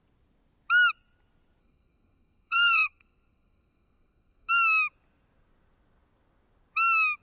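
A roe deer lure call (fiep) blown four times, about two seconds apart. Each is a short arched piping squeak, rising and falling in pitch; the first is brief and the next three a little longer. It imitates a roe doe to draw in a buck during the rut.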